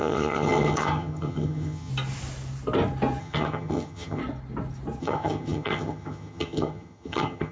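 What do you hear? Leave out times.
Heavy steel press plates and an axle shaft clanking and scraping against the steel bed of a hydraulic shop press as they are shifted into position.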